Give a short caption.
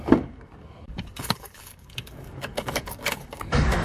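A bunch of car keys jangling and clicking as they are handled.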